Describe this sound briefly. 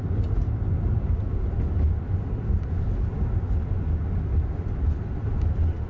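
Steady low road rumble inside the cabin of a moving electric car, a Jaguar I-Pace, with no engine note. A few faint clicks are scattered through it.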